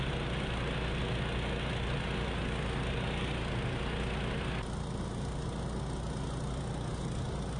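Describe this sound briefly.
A vehicle engine running steadily.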